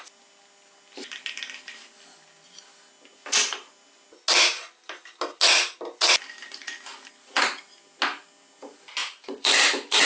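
Pneumatic brad nailer firing nails into plywood: a series of sharp shots, about a second apart at first, then five in quick succession near the end.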